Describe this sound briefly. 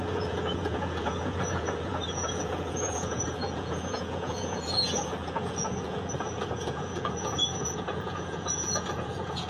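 Steady mechanical noise with scattered high-pitched squeals.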